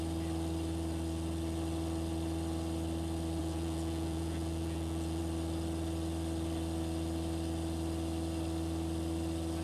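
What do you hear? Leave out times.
Cessna 172SP's four-cylinder Lycoming IO-360 engine and two-blade propeller running steadily in flight, heard inside the cockpit as an even drone that does not change in pitch or level.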